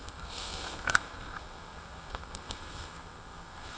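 Steady low wind rumble on the microphone, with the rustle of a paraglider harness's straps being handled: a short rustle about half a second in, a sharp buckle click just after a second, and a few lighter ticks after that.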